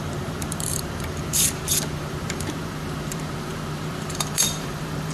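A handful of sharp metallic clicks and clinks from hand tools on the A/C compressor's pipe fittings, the loudest near the end, over a steady low hum.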